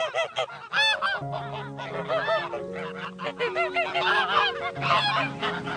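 Domestic geese honking, a rapid run of short, repeated calls several times a second.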